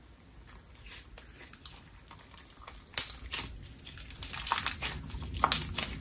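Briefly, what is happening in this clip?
Slime being worked by hand, giving sharp wet clicks and crackly pops from trapped air.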